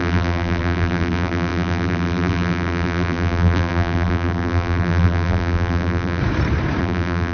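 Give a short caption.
An engine running steadily, with a low hum.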